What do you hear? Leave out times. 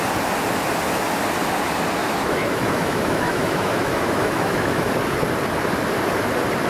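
Whitewater rapids rushing loudly and steadily over rocks.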